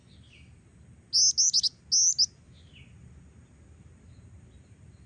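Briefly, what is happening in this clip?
Female black-winged flycatcher-shrike calling.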